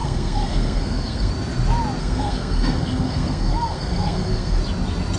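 A bird calling repeatedly in pairs of short rising-and-falling notes, a pair about every two seconds, over a steady low outdoor rumble.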